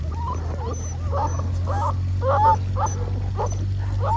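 North American Mastiff puppies, six weeks old, whining and whimpering: a string of short, high, bending squeals, several in quick succession.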